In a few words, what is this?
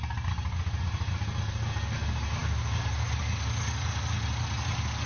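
car engine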